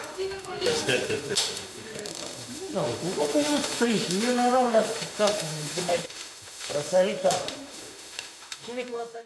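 People talking indistinctly in a room, with paper ballots rustling and a few sharp clicks of handling, the strongest about one and a half seconds in. The sound cuts off just before the end.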